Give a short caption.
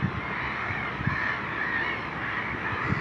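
A distant chorus of many birds calling at once, a steady dense clamour like a flock of crows or geese, with a few short higher calls over it and some low thumps.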